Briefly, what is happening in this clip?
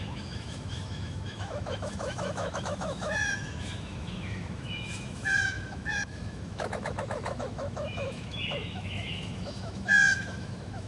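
Red squirrel calling.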